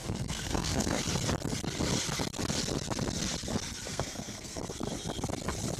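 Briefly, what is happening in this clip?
Wind buffeting a phone microphone: a loud, irregular low rumble with constant gusty crackle, over a steady rushing noise.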